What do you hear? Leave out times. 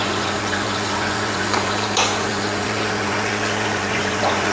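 Aquarium pump or filter running with a steady hum and the sound of moving water.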